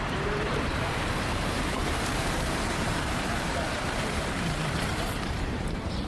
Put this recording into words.
ambience recording by NUST communication students, ZOOM H2n